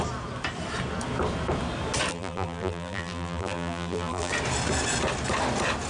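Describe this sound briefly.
Cleaver chopping on a wooden block.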